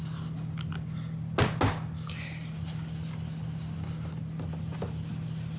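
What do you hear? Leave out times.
Blending brush rubbing faintly over cardstock.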